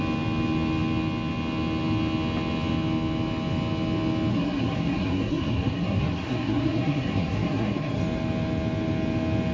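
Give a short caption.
Boeing 737-800's CFM56-7B turbofan engines and airflow heard from inside the cabin in the climb after takeoff: a steady rush of noise with several steady whining tones.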